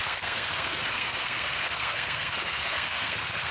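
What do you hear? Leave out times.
Steady rushing of water.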